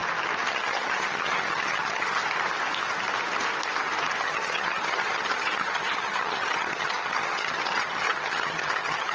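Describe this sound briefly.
Large crowd applauding steadily, a dense, even clatter of many hands clapping that holds at the same level without a break.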